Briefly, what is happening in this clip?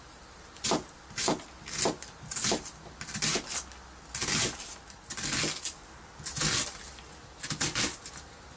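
Kitchen knife slicing an onion into strips on a plastic cutting board, each cut ending in a short knock of the blade on the board. A few strokes early on.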